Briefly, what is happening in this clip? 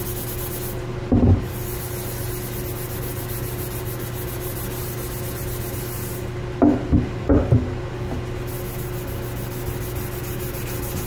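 An abrasive pad rubbed by hand over hard plastic spoiler parts, a steady scratchy hiss that pauses a few times while sharp knocks sound as the parts are handled and set on the bench. A steady low hum runs underneath.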